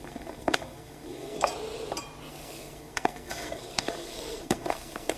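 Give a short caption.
Light clicks and taps of a metal utensil against a plastic container as cut cheese is picked and scraped out, over a steady low hum.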